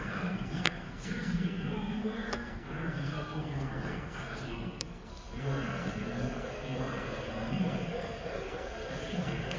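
Indistinct talking in a large, echoing room, with a faint, steady high-pitched whine that starts about halfway through.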